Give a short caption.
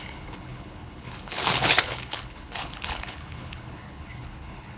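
Bubble wrap and plastic packaging crinkling and rustling as it is handled and a tablet case is pulled out of it, in short bursts.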